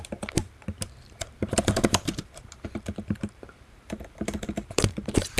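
Typing on a computer keyboard: quick runs of key clicks, with a few louder single keystrokes near the start and again near the end.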